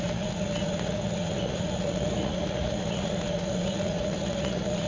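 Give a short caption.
A steady low hum with a thin, slightly wavering higher tone above it, over an even hiss.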